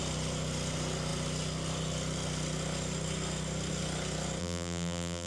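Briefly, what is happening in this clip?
Gorilla early-entry concrete saw with a Honda GX200 single-cylinder four-stroke engine, running steadily under load while its blade cuts a joint in a concrete slab. The engine note holds a constant pitch and level throughout.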